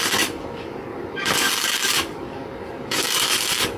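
Stick (arc) welder crackling as steel is welded in three short bursts of about half a second each. The first is already going at the start and stops just after it, and the other two come about a second and a half and three seconds in.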